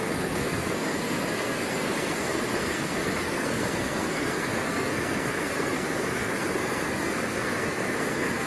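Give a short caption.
River rapids.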